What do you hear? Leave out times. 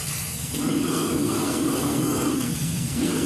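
Gas wok burner running with a steady rumble and hiss under a sizzling wok.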